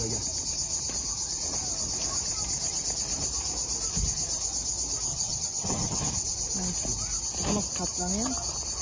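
Chorus of cicadas: a steady, high-pitched buzz with a fast, even pulse.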